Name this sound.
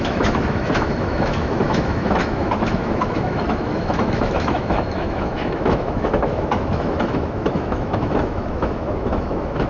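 steam train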